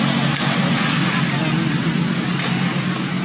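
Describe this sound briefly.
People talking over a steady low motor hum, with a couple of sharp clicks.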